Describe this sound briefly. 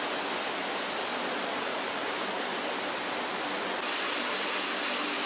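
Rushing water of a mountain stream and small waterfalls, a steady hiss that steps up or down in level several times.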